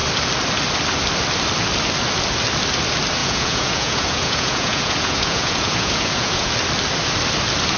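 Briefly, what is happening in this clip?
Heavy rain falling steadily, an even hiss of water.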